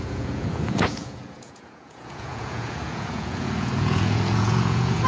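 A sharp click about half a second in. Then a low vehicle rumble swells and grows louder.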